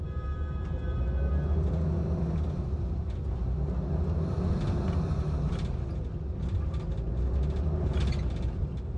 Soundscapes > Urban
Soundscape from inside an express bus in Manhattan Recorded on my iPhone